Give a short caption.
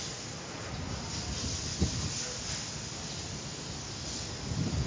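Strong gusty wind: a steady hiss.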